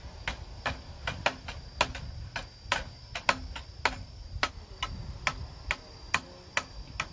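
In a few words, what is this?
bamboo tapping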